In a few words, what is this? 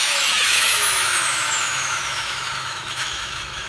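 angle grinder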